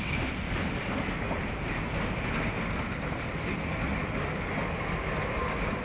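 Diesel locomotive passing close alongside at slow arrival speed, its engine running with a steady rumble, then the first passenger coaches rolling past on the rails.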